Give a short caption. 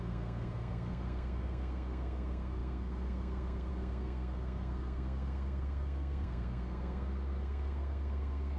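Cessna 172's piston engine and propeller droning steadily in the cabin on landing approach. The low hum shifts in pitch a few times as the engine speed changes.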